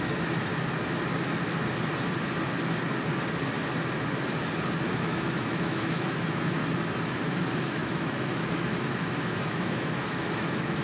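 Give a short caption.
Steady hum and whir of running kitchen machinery, even throughout, with a few short clicks over it.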